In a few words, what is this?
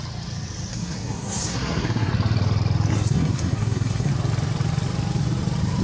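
vehicle engine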